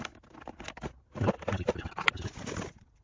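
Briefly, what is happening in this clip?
Hands working small plastic model-car parts on a bench: scattered clicks and taps.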